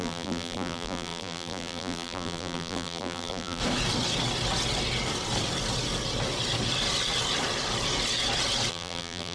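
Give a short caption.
Footplate sound of Maunsell S15 4-6-0 steam locomotive No. 847 running slowly: steady steam hiss in the cab over wheel and rail noise.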